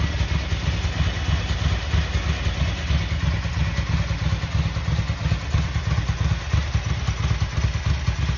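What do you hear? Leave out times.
The air-cooled 864 cc bevel-drive 90° V-twin of a 1979 Ducati 900 Mike Hailwood Replica idling steadily, with no revs.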